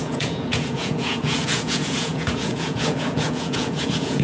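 Hands sliding and smoothing paper and a covered card on a cutting mat: soft rubbing and rustling with light ticks, and a sharper tap near the end.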